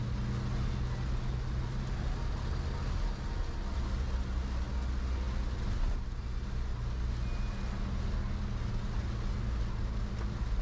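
In-cabin sound of a Toyota van driving in heavy rain: a steady low engine drone with the hiss of rain and wet tyres on the road.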